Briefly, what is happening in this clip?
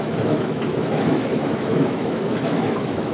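Steady rushing background noise, even and hiss-like, with a few faint ticks scattered through it.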